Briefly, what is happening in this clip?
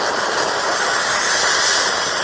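Small ground fountain firework burning with a steady spraying hiss and scattered sharp clicks.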